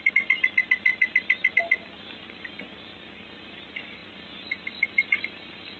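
Oriental Honey Buzzard chick begging: a rapid run of high, evenly spaced chirps, about seven a second, lasting about two and a half seconds. Two shorter runs follow later.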